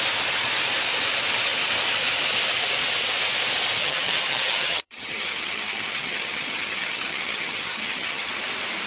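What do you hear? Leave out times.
Stream and waterfall rushing through a rocky gorge.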